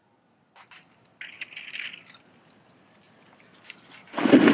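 A liquid-nitrogen bottle bomb bursting inside a bucket of ice water: a sudden muffled bang with splashing, about four seconds in, after a few faint clicks and a short hiss.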